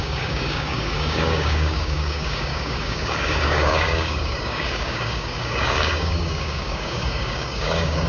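Pilotless multirotor eVTOL passenger air taxi flying in the open, its rotors giving a steady low drone.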